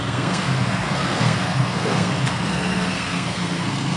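Steady engine and traffic rumble with a low hum, holding level throughout.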